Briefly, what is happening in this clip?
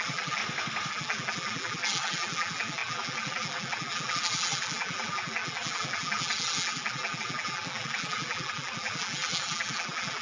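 Large bandsaw running with a steady, rapidly pulsing drone while ripping a wooden board.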